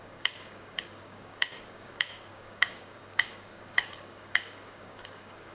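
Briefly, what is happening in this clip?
Small kitchen knife chopping a green chilli on a glass cutting board.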